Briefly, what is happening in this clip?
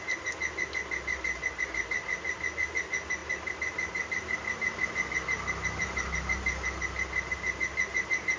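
Parakeet chick begging while being hand-fed.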